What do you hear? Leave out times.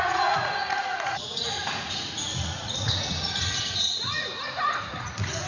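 Basketball game heard in an indoor hall: the ball bouncing on the court, with shoes squeaking in short bending squeals, over players and spectators calling out.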